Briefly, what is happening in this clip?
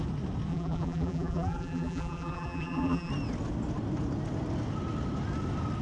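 Big Thunder Mountain mine-train roller coaster running along its track, heard from a seat on the moving train: a loud, steady rumble of wheels on rails mixed with wind on the camera.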